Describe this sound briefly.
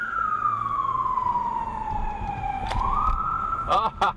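Police car siren in a slow wail, sliding down in pitch and back up.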